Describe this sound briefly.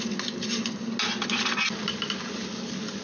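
Water boiling in a stainless steel saucepan on a gas stove, with a spoon stirring and knocking against the pot.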